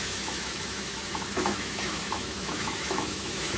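Mutton liver with onions and capsicum sizzling as it fries in a metal pot, stirred with a spatula in short scraping strokes against the pot.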